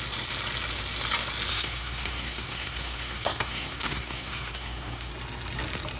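Beef steak and crushed garlic frying in oil in a cast-iron skillet: a steady sizzle, with two sharp clicks a little after three seconds in.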